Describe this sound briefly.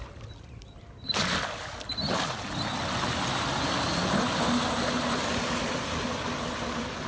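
Remote-controlled motorised rescue buoy running through the water, its thrusters churning up a steady rush of spray with a faint motor hum.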